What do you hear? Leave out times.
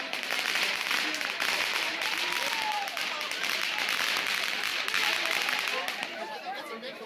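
Ground fireworks in the street crackling and popping rapidly and without a break, loud.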